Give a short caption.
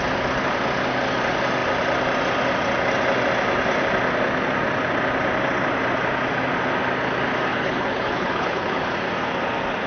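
1997 Ford Mustang GT convertible with its power soft top folding down while the car stands running, giving a steady mechanical hum.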